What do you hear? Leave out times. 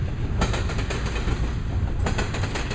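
Double-stack container train's well cars rolling past at speed.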